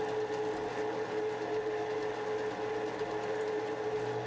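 Harbor Freight benchtop drill press running at a steady speed with a steady hum while a center drill cuts a starter hole into an aluminum block.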